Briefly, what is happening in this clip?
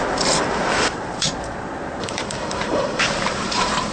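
Camping gear being handled and set up: scattered knocks, clinks and rubbing of metal and wood.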